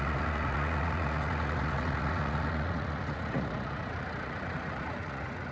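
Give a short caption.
Case IH 885 tractor's diesel engine idling steadily.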